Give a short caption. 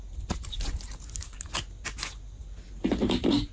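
Blue glossy slime being squished and stretched by hand, making sticky clicks and pops.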